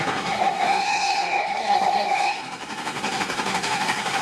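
Steam locomotive 70 083, a small Bavarian Pt 2/3 tank engine, sounds a steady whistle blast of about two seconds, starting about half a second in. Rapid, evenly spaced exhaust chuffs continue underneath as it passes close by under steam.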